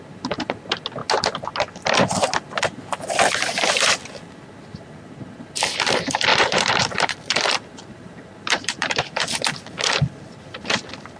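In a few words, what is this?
newspaper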